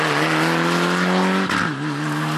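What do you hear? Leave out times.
Mitsubishi Lancer Evolution rally car's turbocharged four-cylinder engine revving hard, its pitch climbing in steps with a short drop at each gear change.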